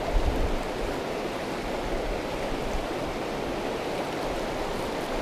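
Fast, shallow river rapids rushing over rocks: a steady, even rush of moving water.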